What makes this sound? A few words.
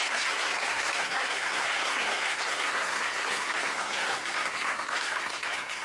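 audience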